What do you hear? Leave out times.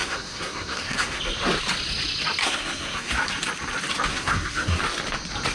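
A dog panting, fairly quiet, among small irregular clicks and rustles.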